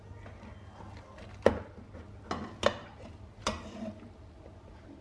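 Metal spoon clinking and scraping against an aluminium pot while scooping cooked biryani rice: four sharp clinks, the loudest about one and a half seconds in, over a low steady hum.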